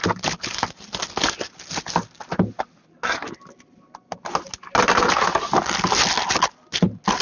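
Plastic shrink wrap crinkling and tearing as a sealed trading-card box is unwrapped. After a short pause comes a louder spell of cardboard and wrapper rustling as the box lid is flipped open over the foil packs.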